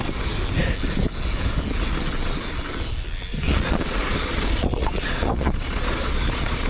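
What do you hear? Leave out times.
Mountain bike riding fast down a dirt and stony trail: steady rushing wind noise on the microphone and tyre roll over the ground.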